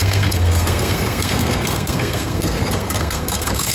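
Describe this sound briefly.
A flock of racing pigeons feeding at a grain trough: low cooing in long stretches, with pecking clicks and wing flutters throughout.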